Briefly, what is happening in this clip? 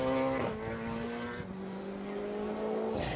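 Rally car accelerating hard out of a hairpin, its engine climbing in pitch and dropping back with several quick gear changes.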